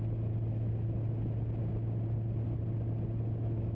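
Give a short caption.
K24-swapped Honda Fit's naturally aspirated 2.4-litre inline-four running at a steady highway cruise, a constant low engine and exhaust tone with road and wind noise. Heard from a camera mounted on the outside of the car's flank.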